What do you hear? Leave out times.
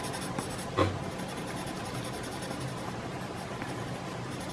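Yellow-orange colored pencil shading on sketch paper: a faint, steady scratchy rubbing.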